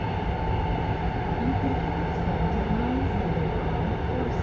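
Cabin noise of an AREX airport-railroad train running through its tunnel: a steady rumble of wheels and running gear with a constant hum over it.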